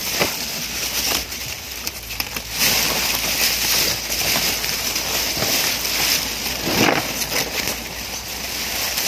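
Dry grass stalks rustling and crackling as they are brushed and pushed aside by hand, with a few sharp snaps, the loudest about three-quarters of the way through.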